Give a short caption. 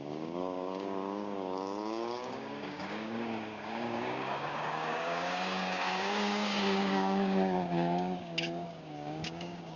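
Race car's engine revving hard through a corner, its pitch rising and falling again and again with throttle and gear changes.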